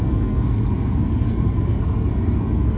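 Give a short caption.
Steady cabin noise of a Boeing 737 MAX 9 descending on approach, heard inside the cabin beside the wing. A low rumble of airflow and its CFM LEAP-1B engines runs throughout, with faint steady whining tones above it.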